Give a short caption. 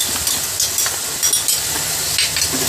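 Onions and capsicum sizzling in a hot iron kadhai while a wooden spatula stirs and scrapes them.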